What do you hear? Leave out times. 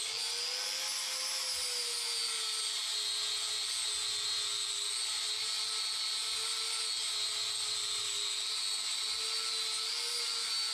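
Angle grinder grinding steel, throwing sparks.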